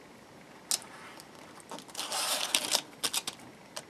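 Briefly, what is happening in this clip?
Scalpel blade trimming excess copper shielding tape from the edge of a Stratocaster pickguard: scattered sharp clicks and ticks of the blade.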